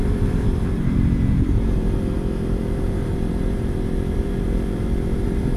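Kawasaki Ninja 300's parallel-twin engine running under way at a steady road speed, its pitch rising a little about one and a half seconds in and then holding steady.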